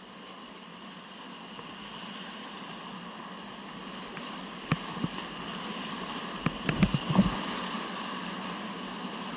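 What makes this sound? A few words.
river rapids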